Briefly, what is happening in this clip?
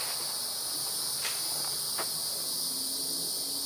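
Steady high-pitched drone of insects, a chorus of cicadas or crickets, with a few faint clicks and two short wavering calls along the way.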